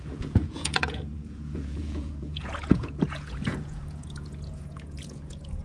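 A few sharp knocks and light clatter of fishing gear being handled in a small fishing boat, over a steady low hum.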